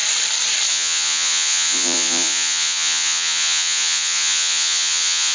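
Boiled turnip cubes sizzling loudly in hot oil in a kadai, a steady, even frying hiss as the wet pieces hit the hot oil.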